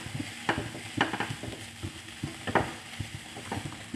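A spatula stirring chopped vegetables and paneer in a non-stick kadhai. It scrapes sharply across the pan five or six times at uneven intervals, with small knocks between strokes, over a light frying sizzle.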